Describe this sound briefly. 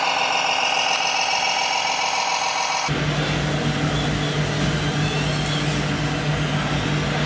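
Radio-controlled model trucks running, a steady engine-like drone.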